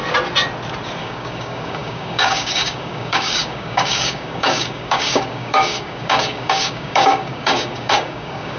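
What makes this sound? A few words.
spatula scraping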